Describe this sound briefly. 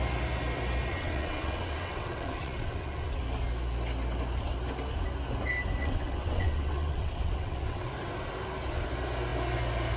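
Heavy diesel earthmoving machinery running.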